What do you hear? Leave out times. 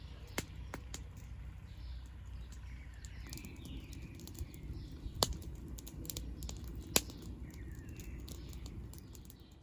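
Small birds chirping repeatedly over a steady low outdoor rumble, with a few sharp clicks scattered through.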